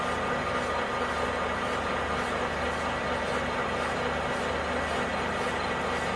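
Metal lathe running steadily at 250 RPM, spinning an aluminum workpiece in its chuck with the drill not yet cutting: a constant hum with a faint high whine.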